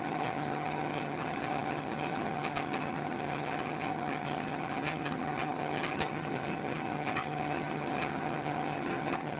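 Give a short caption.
Cab-ride sound of a train led by three EMD GP38-2 diesel locomotives (16-cylinder two-stroke engines) running under power through snow drifts: a steady running noise with a steady whine over it and scattered sharp clicks.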